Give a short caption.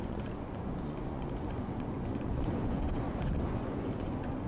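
Steady rushing wind noise on the microphone of a bike-mounted camera while cycling.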